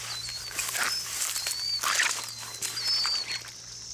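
Footsteps swishing through grass and weeds at a pond's edge, with a few louder rustles about one and two seconds in. Birds chirp over a steady high buzz of cicadas.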